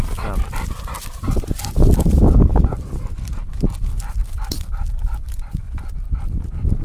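A German pointer panting after retrieving a quail, with dry stubble rustling and handling knocks that are loudest about one and a half to two and a half seconds in.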